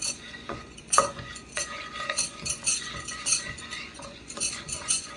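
Wooden spatula scraping and knocking against a stainless-steel frying pan while stirring oil and sauce together: irregular taps and scrapes, with the pan ringing faintly after some of the knocks.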